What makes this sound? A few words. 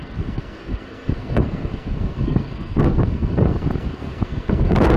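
jet airliner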